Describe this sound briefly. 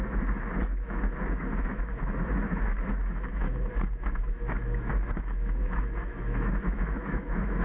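Wind buffeting a surfboard-mounted action camera's microphone, with a low rumble and the crackle of whitewater spray pelting the housing as the board rides a breaking wave.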